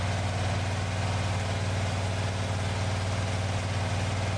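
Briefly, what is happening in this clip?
Pontiac 421 V8, bored and stroked to 462 cubic inches and fed by a Tri-Power setup of three two-barrel carburetors, running steadily.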